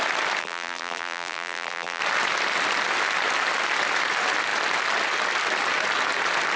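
Large audience applauding steadily, a dense sustained clapping that neither builds nor fades.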